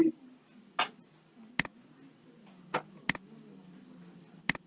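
Computer mouse button clicks, about five separate sharp clicks spread over a few seconds.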